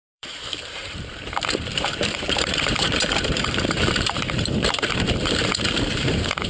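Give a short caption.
Mountain bike ridden over a leaf-covered dirt trail, heard close from a camera on the rider: tyre noise and the rattle of the bike over bumps.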